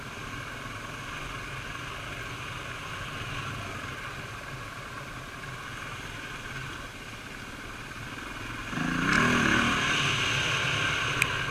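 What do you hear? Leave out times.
Honda XR400 dirt bike's four-stroke single-cylinder engine running steadily under way on a dirt trail, heard from a helmet-mounted camera.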